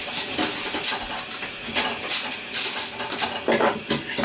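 Kitchen dishes and cutlery clattering: a run of irregular light knocks and clinks as utensils and pans are handled.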